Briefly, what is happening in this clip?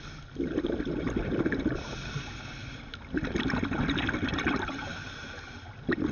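Scuba diver's regulator breathing, heard underwater through the camera housing.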